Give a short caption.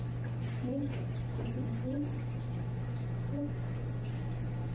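Indistinct voices talking on and off in the background of a small room, over a steady low electrical hum and faint trickling of aquarium water.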